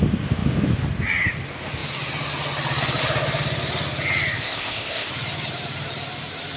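A motor running with a steady low hum, growing louder to about three seconds in and then easing off, with a bird chirping twice. The audio drops out completely for half a second at the very start.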